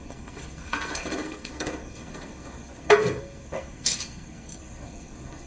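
Raw chicken pieces tipped from a metal bowl and splashing into spiced broth in a metal wok, then a sharp metallic knock about halfway through and a lighter one a second later, as metal utensils strike the pan.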